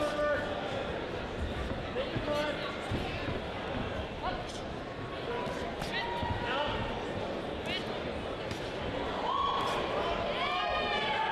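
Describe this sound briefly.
Live ringside sound of a boxing bout in a large, echoing hall: voices shouting and calling out, with repeated sharp thumps from the ring.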